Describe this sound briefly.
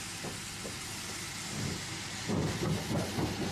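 Steam locomotive blowing steam from its open cylinder drain cocks, a loud hiss that swells and falls away.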